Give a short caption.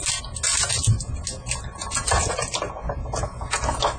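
Sizzix Big Shot die-cutting machine being hand-cranked, a stack of cutting plates with a steel snowflake die and a piece of aluminium soda can pressing through its rollers.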